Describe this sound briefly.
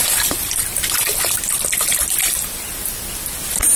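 Water pouring and trickling from plastic bottles laid on their sides into a small dirt pool, faint.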